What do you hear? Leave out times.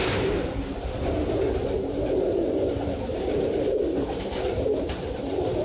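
Several Alföldi-Körösi tumbler pigeons cooing at once, their coos overlapping into a continuous low murmur.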